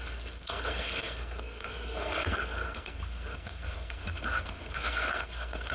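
Irregular small clicks and light rustling of handling as metal eyelets and their backings are pushed into the punched holes of a soft journal cover's spine, over a steady low hum.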